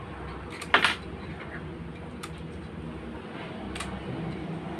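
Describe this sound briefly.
Sharp clicks from a silicone caulking gun being worked.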